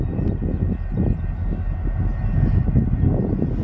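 CSX diesel-electric locomotives rumbling as they creep forward at low speed on a switching move: a steady low engine drone without sharp knocks or a horn.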